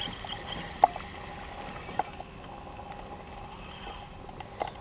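Small water ripples lapping against a kayak hull, with a few short, light knocks.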